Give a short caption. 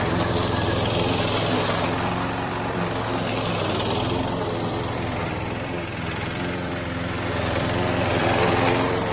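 Toro Recycler lawn mower's Briggs & Stratton single-cylinder engine running steadily under load while cutting tall grass.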